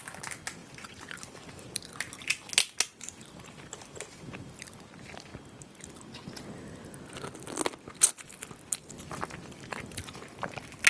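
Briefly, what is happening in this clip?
Close-miked eating of mala spicy crayfish: shells cracking and snapping apart by hand, with biting and chewing. Irregular sharp cracks throughout.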